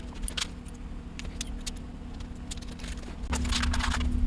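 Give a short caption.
Scattered clicks, knocks and light clatter of plastic and metal parts as the Compaq Portable's keyboard and case are fitted back together.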